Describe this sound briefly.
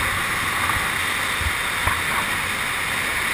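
Sea water lapping and splashing around a kayak: a steady wash of moving water with a few short sharp splashes or knocks now and then.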